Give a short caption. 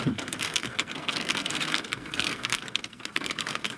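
Rain falling on a stopped vehicle's roof and windshield, heard from inside the vehicle as a dense, irregular patter of drop impacts.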